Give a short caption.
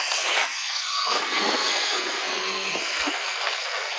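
Quad bike engines running on the dunes, under a steady hiss of noise.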